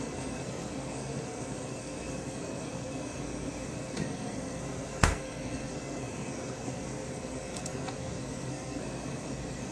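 Steady mechanical hum of kitchen equipment, with a single sharp knock a little past halfway through.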